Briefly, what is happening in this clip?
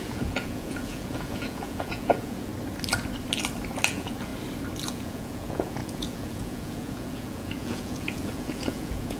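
Close-miked chewing and biting into a burger, with scattered sharp wet smacks and clicks over a steady low hum.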